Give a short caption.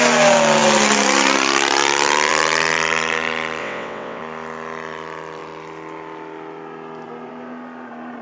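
Giant-scale RC Cessna 182 model's 85 cc four-stroke engine and propeller droning as the plane flies past.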